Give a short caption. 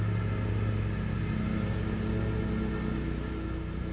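Lawn mower's small petrol engine running steadily, its level swelling and easing as it moves.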